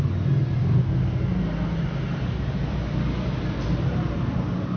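Steady low rumble of a motor vehicle's engine running close by, with street traffic noise.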